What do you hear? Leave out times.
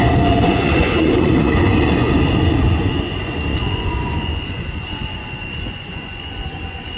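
Electric suburban train passing close by.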